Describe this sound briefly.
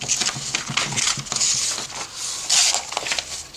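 Sheets of printed paper rustling and crinkling as pages of a packet are flipped over.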